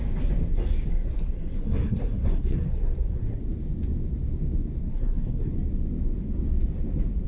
Train compartment, Compartment message broadcasting
East District, Hsinchu City, Taiwan, 6 September 2016